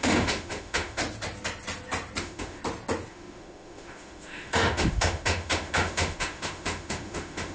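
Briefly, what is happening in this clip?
Hands patting and slapping pieces of bread dough flat on a plastic sheet.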